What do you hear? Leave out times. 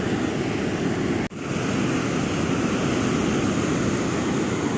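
Sea surf washing on the shore with wind buffeting the microphone.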